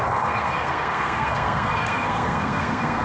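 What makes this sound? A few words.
reversing alarm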